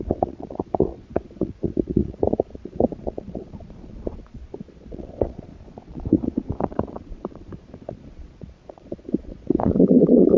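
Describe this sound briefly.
Human stomach growling from hunger, close to the microphone: scattered small gurgles and pops.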